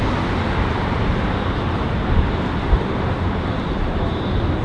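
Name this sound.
street traffic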